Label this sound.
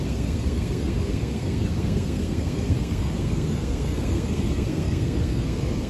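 waterfall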